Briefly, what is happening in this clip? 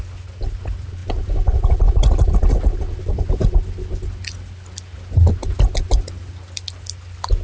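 Fluffy pom-pom brush and makeup brush swept rapidly over a microphone grille close up, a dense rustling scratch with a heavy low rumble.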